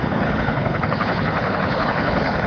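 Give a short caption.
A Chinook tandem-rotor helicopter running on the ground before take-off. Its turbines and rotor blades make a steady, loud rush with a rapid blade beat.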